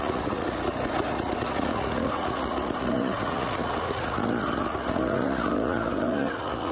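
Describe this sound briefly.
Dirt bike engine being ridden hard, its pitch rising and falling again and again as the throttle is opened and closed and gears are changed.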